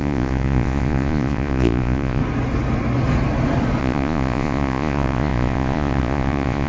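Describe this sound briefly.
Car driving in traffic, heard from inside the cabin: a steady low engine and road rumble.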